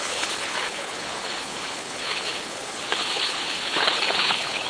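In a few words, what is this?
footsteps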